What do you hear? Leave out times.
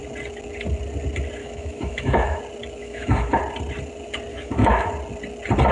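Kitchen knife cutting potatoes on a cutting board.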